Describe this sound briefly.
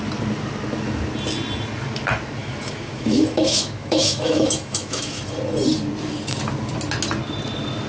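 Perforated stainless steel ladle scraping and knocking against steel vessels as thick, sticky dough is scooped and pressed into a tiffin box: irregular clinks, taps and scrapes, some in quick clusters.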